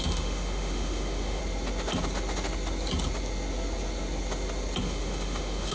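A handful of short, light clicks at irregular intervals, about five in all, over a faint steady hum.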